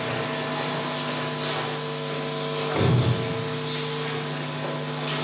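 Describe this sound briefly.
A low, steady hum made of several held tones.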